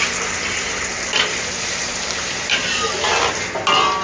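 Metal ladle stirring chicken in a bubbling sauce in a metal wok, over a steady sizzle. The ladle knocks against the wok three times, the last knock leaving a short metallic ring.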